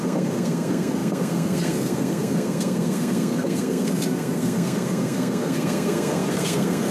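Steady low hum inside a metro car standing at a station, with a few faint clicks.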